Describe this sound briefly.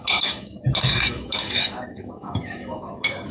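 Metal spoon clinking and scraping against a glass bowl in irregular sharp knocks while crumbled cheese is stirred and pressed.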